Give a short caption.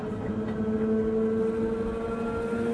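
Train running with a steady whine that rises slowly in pitch as it gathers speed.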